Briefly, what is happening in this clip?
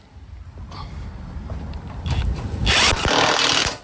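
Cordless power driver spinning a 14 mm socket, tightening the mounting bolts of an electric trailer tongue jack: a short run.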